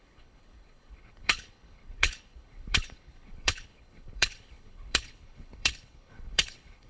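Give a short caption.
Sledgehammer driving a steel T-post into the ground.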